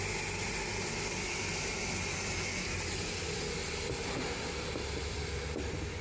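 Steady rushing hiss with a high whine that fades out about two and a half seconds in, and a few light clicks near the end.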